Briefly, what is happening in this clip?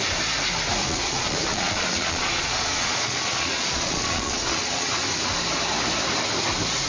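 High-pressure washer spraying water onto a car's underside and wheels on a wash lift: a steady, even hiss of spray.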